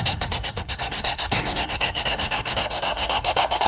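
Pink felt-tip highlighter rubbed rapidly back and forth on paper, colouring in a square: a quiet, even run of scratchy strokes, several a second.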